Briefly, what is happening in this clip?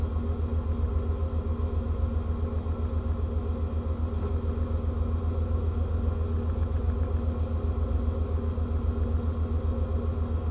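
Ship's engine machinery running steadily: a low drone with a fast, even throb.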